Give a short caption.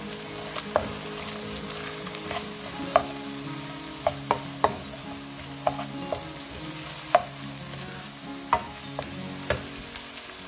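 Onion, scrambled egg and chopped peppers sizzling in oil in a nonstick pan while a plastic spatula stirs them.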